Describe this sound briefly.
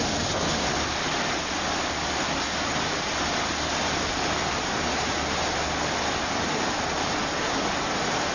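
WashTec SoftCare 2 Pro rollover car wash running: a steady rush of water spray with the machinery of its rotating brushes underneath.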